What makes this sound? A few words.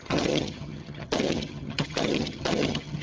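pistol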